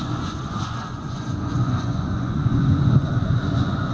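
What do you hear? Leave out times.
Twin rear-mounted turbofan engines of a business jet during its landing rollout: a steady jet whine over a rumble.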